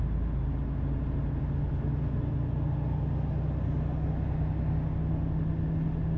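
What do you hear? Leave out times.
Semi-truck's diesel engine droning steadily inside the cab, with road and tyre noise.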